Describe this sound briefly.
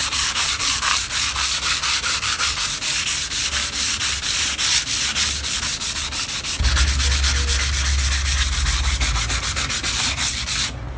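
Sandpaper rubbed by hand in fast back-and-forth strokes over the rusty steel blade of a crosscut hand saw, scouring off the rust.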